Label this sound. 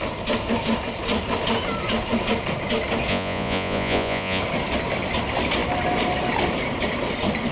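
steam locomotive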